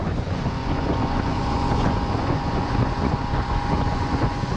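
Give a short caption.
2017 Kawasaki Z650's parallel-twin engine with its stock exhaust running steadily as the bike rides along, heavily mixed with wind noise on the microphone.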